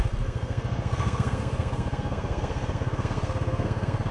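Motorcycle engine running at a steady speed on the move, its exhaust giving an even, rapid low pulse.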